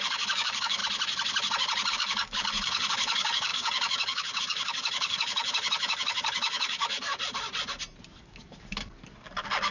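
Hand-pulled wooden frame saw cutting through a block of wood, a fast, even rasping of the teeth in the cut. It stops about seven and a half seconds in and starts again a second or so later.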